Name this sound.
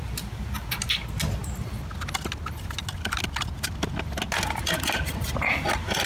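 bar clamp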